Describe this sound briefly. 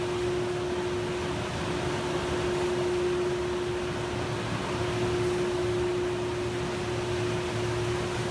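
Martin 1636 flexo folder-gluer running in production.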